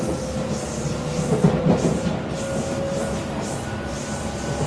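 Running sound heard inside a Tobu 8000 series electric train car in motion: a steady rumble of wheels on rail under a steady hum. A few clacks of the wheels over rail joints come about two seconds in.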